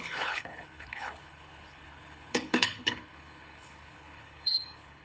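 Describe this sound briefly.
Metal slotted spatula stirring and scraping pork pieces, bell pepper, onion and pineapple around a stone-coated frying pan in about five short strokes, over a steady low sizzle from the pan.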